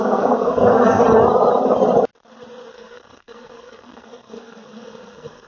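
A colony of Apis honeybees buzzing, a dense steady hum that is loud at first, then drops suddenly to a faint buzz about two seconds in.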